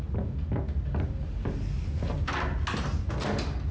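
Interior door being handled: soft regular taps or steps, then three or four louder rattling knocks from about two and a half seconds in. A steady low hum runs underneath.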